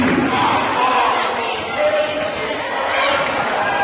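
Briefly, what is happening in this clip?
Basketball game sounds in a gym: the ball bouncing on the hardwood court amid a steady din of crowd and players' voices shouting.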